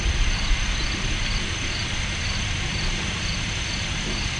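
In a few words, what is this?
insects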